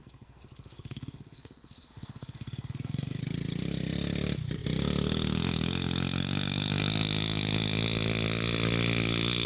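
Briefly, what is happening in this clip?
Small off-road motorbike and quad engines.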